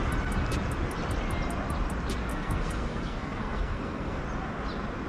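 Steady outdoor city ambience: a low rumble of distant traffic, with a few faint high chirps about two and a half and five seconds in.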